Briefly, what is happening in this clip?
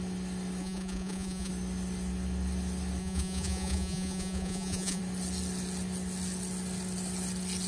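Sun Joe electric pressure washer running steadily with a constant low hum, spraying foam through a foam cannon with a steady hiss of spray.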